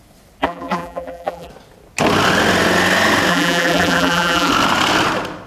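Electric food processor shredding carrots through its grating disc: after a few clicks of handling, the motor starts abruptly about two seconds in, runs steadily with a whine for about three seconds while the carrots are pushed down the feed tube, then winds down.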